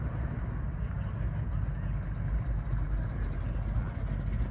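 Classic cars driving slowly past: a 1969 Ford Mustang fastback and then a Chevrolet Nova, their engines giving a steady deep exhaust rumble at low speed.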